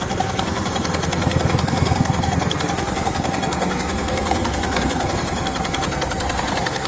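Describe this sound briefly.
Automatic CNC belt-sewing machine with a Dürkopp Adler heavy-duty sewing head running at speed, stitching a work belt: a rapid, steady mechanical clatter with a steady whine underneath. It starts abruptly at the outset and runs on without a break.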